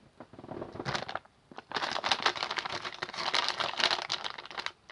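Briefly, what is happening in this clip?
Clear plastic packaging bag crinkling as it is handled.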